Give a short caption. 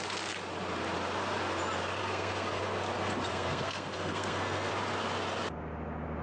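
Heavy machinery running.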